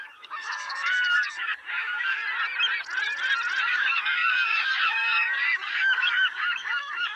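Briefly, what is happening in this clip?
A flock of birds calling, many calls overlapping, with frequent louder flurries.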